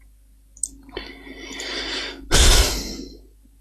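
A man breathing close to the microphone: a faint inhale, then a short sigh-like exhale about two and a half seconds in.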